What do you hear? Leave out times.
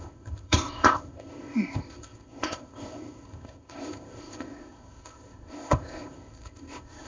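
A shovel digging sand out from under a truck's rear axle: scraping through the sand, with about half a dozen short sharp knocks and scrapes spread through it.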